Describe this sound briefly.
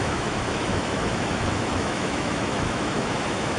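Waterfall partly frozen in winter, water pouring down past icicles and ice: a steady, even rush of falling water.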